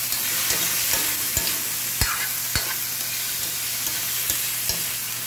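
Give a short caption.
Duck pieces sizzling in oil in a metal wok while a metal spatula stirs them. The spatula scrapes the pan and clacks sharply against it several times.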